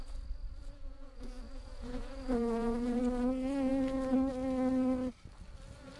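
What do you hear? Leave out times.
Honeybees buzzing close to the microphone, flying around its furry windscreen.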